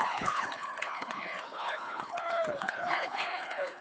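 Several spectators shouting and cheering at the same time, their high-pitched calls overlapping, a step quieter after a loud shout of encouragement ends at the start.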